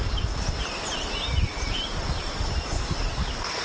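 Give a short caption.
Chickens calling.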